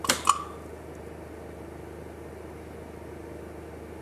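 Steady low mechanical hum of equipment, with two brief sharp sounds about a third and half a second in.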